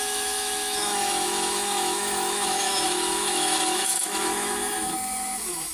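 SEC-E9 computerized key cutting machine milling a metal car key blade: the cutter spindle runs with a steady whine over the noise of the cut, then winds down near the end.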